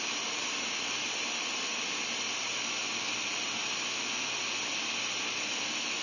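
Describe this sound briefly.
Ninja Professional 1100-watt blender running on its highest speed, puréeing a thick carrot soup into a smooth bisque.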